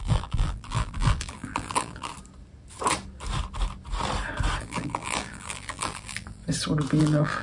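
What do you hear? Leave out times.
A small paint sponge dabbed quickly and repeatedly through a stencil onto paper, in three runs of taps with pauses between, each tap giving a dull knock from the work table beneath.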